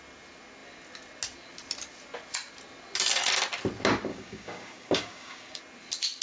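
Brass padlock and steel lock picks clicking and clinking in the hands, with a scraping rattle about halfway through. Several sharp knocks follow, the loudest near the end, as the padlock is set down on a wooden table.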